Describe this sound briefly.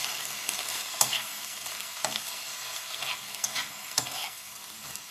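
Garlic scapes and onion stir-frying in a frying pan.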